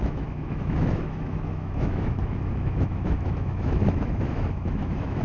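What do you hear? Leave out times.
KTM 1290 Super Duke GT's V-twin engine running on the move, with wind noise on the microphone.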